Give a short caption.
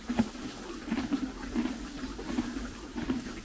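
Horse chewing hay close up: a steady run of crunching bites and grinding, with the dry rustle of hay being pulled from the feeder.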